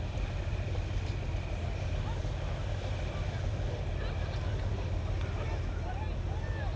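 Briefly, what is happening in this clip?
Harbourside ambience.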